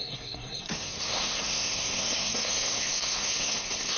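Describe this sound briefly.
Outdoor ambience dominated by a steady, high-pitched insect drone.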